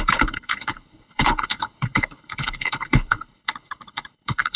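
Computer keyboard being typed on: quick, uneven runs of quiet key clicks, with a short pause about a second in.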